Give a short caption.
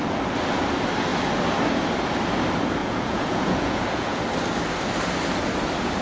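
Ocean surf breaking and churning among rocks in a narrow coastal chasm: a steady rushing wash of white water.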